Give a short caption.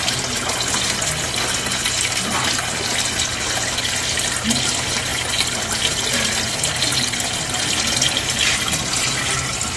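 Steady trickle of running water in a turtle tank, over a low steady hum.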